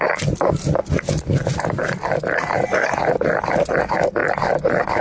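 A stone roller (nora) grinding dried red chillies and garlic into paste on a flat grinding stone (shil): stone scraping on stone in a quick, even run of back-and-forth strokes.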